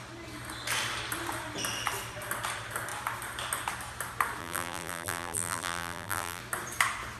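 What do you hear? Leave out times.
Table tennis rally: the plastic ball clicking sharply off rackets and the table in quick, irregular succession.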